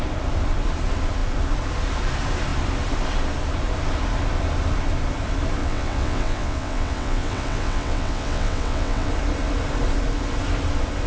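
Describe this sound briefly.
A UTTZ-6241.01 (MAZ-203T) trolleybus under way, heard from the driver's cab: a steady deep rumble of tyres and body over a rough, snowy road.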